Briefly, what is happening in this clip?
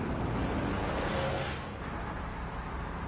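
Steady hum of idling engines and road traffic.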